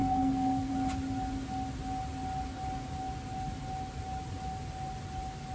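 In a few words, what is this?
singing bowl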